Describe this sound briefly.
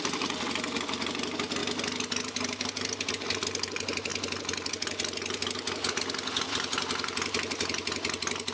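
Triumph parallel-twin drag-bike engine idling on its own just after a cold first-kick start, its first run after some 25 years in storage. The idle sounds choppier.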